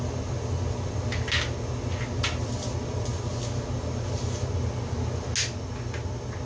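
Letter pieces of a wooden alphabet puzzle clicking and tapping against the board as a toddler handles and fits them: a few sharp clicks, the loudest near the end and another about a second in, with fainter ticks between. A steady low hum runs underneath.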